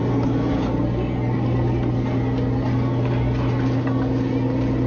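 Fishing boat's engine running with a steady low drone. Faint knocks and clatter of crabs and the wire crab pot on the steel sorting table come through now and then.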